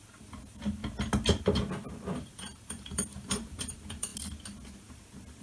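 Scattered small clicks, taps and scrapes of screws and metal frame parts being handled and turned in by hand during kit assembly. They are busiest between about a half and two seconds in.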